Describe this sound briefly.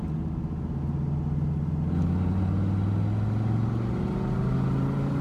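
Dodge Viper's V10 engine heard from inside the cabin, accelerating hard through the gears, its pitch climbing and dropping back at each shift.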